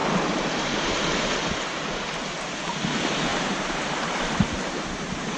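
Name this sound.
water waves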